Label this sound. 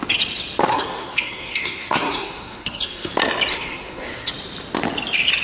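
tennis ball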